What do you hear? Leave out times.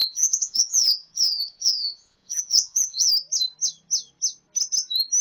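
Kolibri wulung, a sunbird, singing: rapid, high-pitched chattering phrases of short falling notes, repeated over and over with brief pauses between runs.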